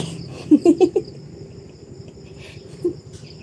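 Two women laughing in a few short bursts about half a second in, over the steady high chirring of crickets.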